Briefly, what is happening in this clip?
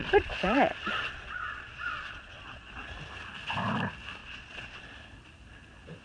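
Dogs vocalizing while they play.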